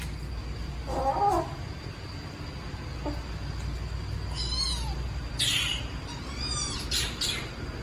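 Young kittens meowing in short, high-pitched, arching cries, about six in all. One lower, louder cry comes about a second in, and a quick run of high cries follows in the second half.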